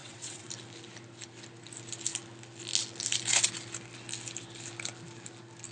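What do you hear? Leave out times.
Small plastic toy and its wrapping being handled and crinkled by a child's hands.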